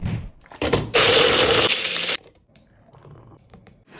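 Electric blender running for about a second, loud and then cut off suddenly, after a low thump and a couple of sharp knocks.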